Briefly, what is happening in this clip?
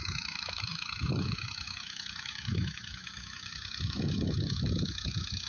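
Massey Ferguson tractors' diesel engines running steadily as they pull cultivators across a field.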